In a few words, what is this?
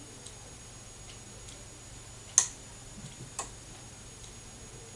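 relay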